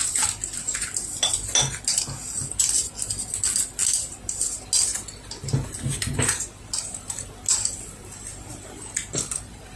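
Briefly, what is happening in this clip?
Chopsticks clicking and scraping against a foam natto tray as sticky natto is stirred and eaten, in irregular sharp taps.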